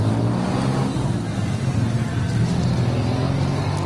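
Motor vehicle engine running close by in street traffic, a steady low rumble.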